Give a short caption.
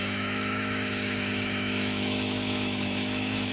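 HTP power sprayer running steadily under load, its motor-driven pump holding an even pitch, with the hiss of a high-pressure mist jetting from a two-way spray nozzle.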